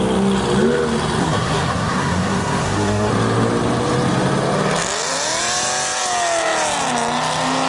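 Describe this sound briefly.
Ferrari GTS mid-mounted V8 idling steadily.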